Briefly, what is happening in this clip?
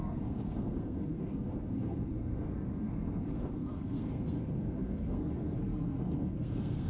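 Roller coaster ride heard from the front row: wind buffets the camera microphone as the train runs along the track.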